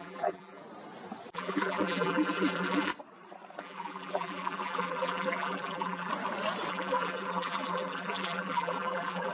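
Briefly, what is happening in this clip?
Cicadas buzzing steadily and high-pitched.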